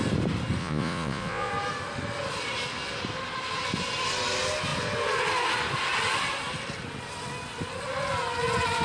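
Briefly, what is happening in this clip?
Six brushless motors and propellers of a Foxtech Cicada FPV racing hexacopter whining in flight, the pitch rising and falling with the throttle.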